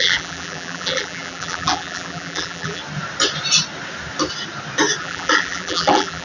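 Metal ladle scraping and clinking inside a frying pan as sauce is scooped out: a string of short, irregular scrapes and clinks, the loudest about five and a half seconds in.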